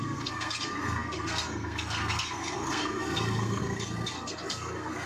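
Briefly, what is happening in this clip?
Diesel tractor engine running with a steady low drone, heard from the driver's seat, over a constant clatter and rattle of loose metal parts.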